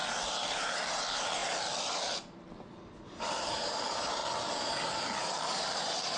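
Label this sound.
aerosol can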